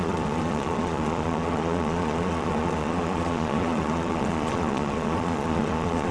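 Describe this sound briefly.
Steady road noise inside a moving car: engine hum and tyre hiss on wet pavement, with a thin steady tone throughout.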